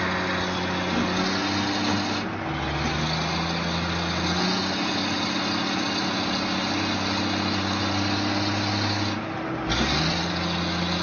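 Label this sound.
diesel engine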